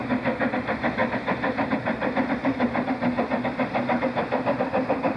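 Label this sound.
steam locomotive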